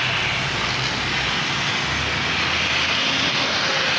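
Steady, even roar of distant engine noise from the surroundings, growing slightly louder near the end.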